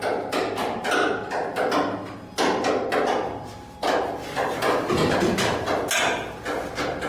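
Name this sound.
feeding fish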